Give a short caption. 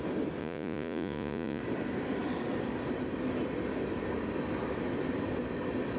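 Freight cars of a manifest train rolling past close by at steady speed: a continuous loud rumble of steel wheels on rail, with faint steady high tones riding over it.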